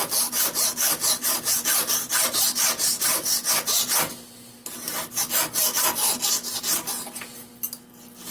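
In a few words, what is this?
file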